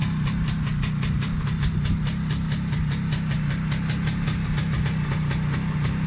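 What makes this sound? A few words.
motorcycle engine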